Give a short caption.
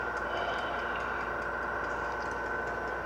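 Steady background hum with a constant high-pitched tone and no distinct events.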